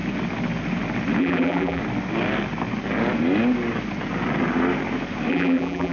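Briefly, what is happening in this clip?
Racing car engine revved in short blips over a steady running note.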